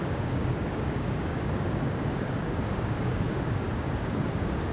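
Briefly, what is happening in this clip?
Mountain stream rushing over rocks.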